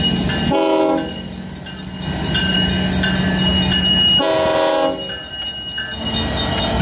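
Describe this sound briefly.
Diesel freight locomotive's air horn sounding in long blasts at a level crossing.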